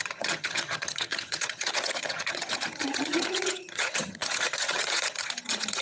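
A plastic packet crinkling and crackling as it is handled and torn open, a dense run of small crackles and clicks.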